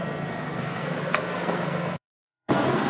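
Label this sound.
ambience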